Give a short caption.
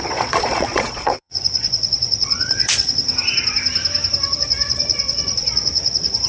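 An insect trills steadily throughout in one high, fast-pulsing tone.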